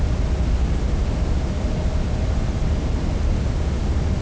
seehausen/uckermark: dorfstraße - the city, the country & me: area of an abandoned recreation home
passing car
the city, the country & me: november 13, 2011